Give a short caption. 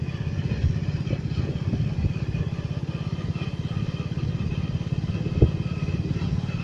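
Steady low engine drone of a road vehicle heard from on board as it travels along the road.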